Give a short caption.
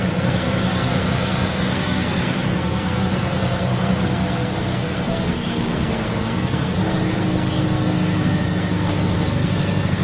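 A VDL DB250 double-decker bus with a Voith automatic gearbox, heard from inside the passenger saloon while under way: a steady engine and drivetrain drone with thin whining tones that shift in pitch.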